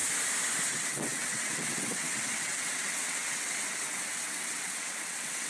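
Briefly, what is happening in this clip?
Heavy rain pouring down in strong wind: a loud, steady rushing downpour.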